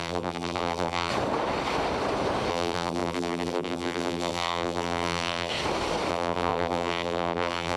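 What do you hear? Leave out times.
Steady rushing noise of skis sliding and scraping over the snow during a downhill run, mixed with wind buffeting the microphone.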